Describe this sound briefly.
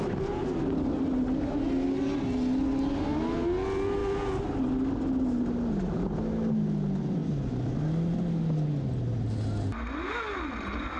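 Onboard sound of a winged dirt-track sprint car's V8 engine at racing speed, its revs rising and falling again and again as it goes through the corners and down the straights.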